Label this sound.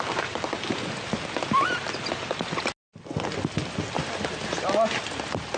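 rain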